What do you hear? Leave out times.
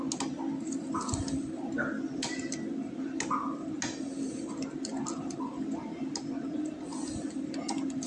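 Irregular small metallic clicks and ticks of a lock pick and tension tool working inside a brass lock cylinder, over a steady low hum.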